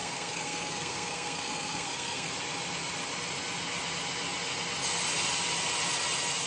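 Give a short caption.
Large band sawmill cutting lengthwise through a teak log: a steady, noisy mechanical whir from the running blade and carriage, with a faint hum.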